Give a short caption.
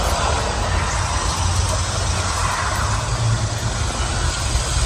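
Steady low rumble with a faint hiss of outdoor background noise; no distinct foreground sound.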